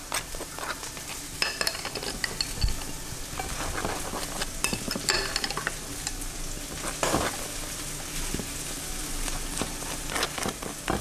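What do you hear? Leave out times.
Food sizzling in a hot frying pan, a steady sizzle dotted with frequent small crackles and pops.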